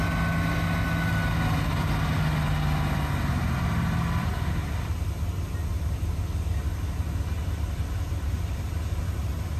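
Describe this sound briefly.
Diesel engine of heavy earthmoving machinery working.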